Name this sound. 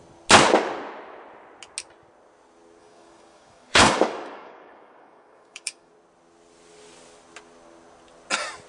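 revolver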